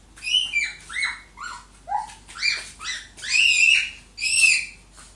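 A toddler's high-pitched squeals: a quick run of about ten short cries, each rising and falling in pitch.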